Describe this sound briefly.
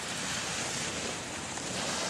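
Rushing hiss of skis sliding and scraping over packed snow, swelling and fading, mixed with wind on the microphone, with a few sharp clicks.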